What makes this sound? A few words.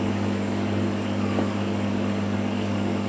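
hum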